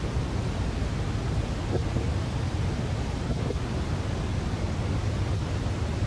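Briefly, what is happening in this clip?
Steady outdoor noise: a hiss over a low rumble, with a few faint ticks and no calls from the monkey.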